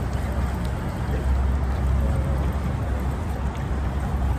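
Steady low rumble of wind on the microphone over open water, with water lapping at a boat's hull.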